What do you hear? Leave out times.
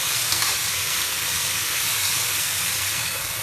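Steel spatula striking and scraping a wok as shredded potatoes are stir-fried.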